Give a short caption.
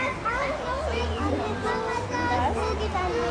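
Many children's voices chattering and calling out at once, some high and excited, over a low steady rumble.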